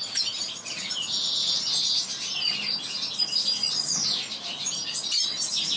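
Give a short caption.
Black-headed siskins chirping and twittering in quick runs of high notes and short trills.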